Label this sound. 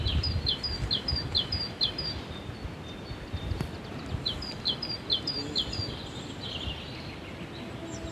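songbird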